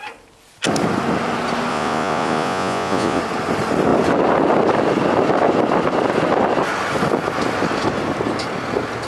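Truck driving on the road: steady engine and road noise that starts abruptly about half a second in and cuts off just before the end.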